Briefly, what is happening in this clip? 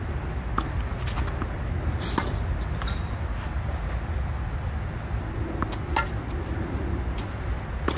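Tennis ball struck by rackets during a singles rally.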